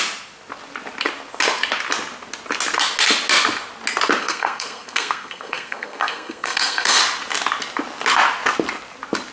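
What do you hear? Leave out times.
Vintage toy Corvette car being crushed under stomping leather boots.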